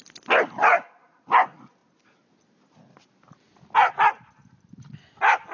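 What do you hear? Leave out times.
Corgis barking in play.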